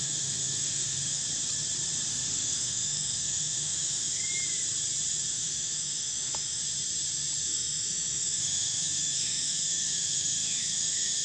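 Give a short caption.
Insects droning steadily at a high pitch, with a faint low rumble beneath.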